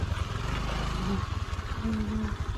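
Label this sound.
scooter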